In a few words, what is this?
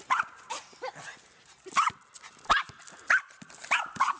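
dog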